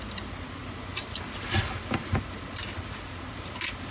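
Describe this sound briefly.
Scattered small clicks and taps of tweezers and small parts handled on the plastic base and circuit board of a Kato HO turnout.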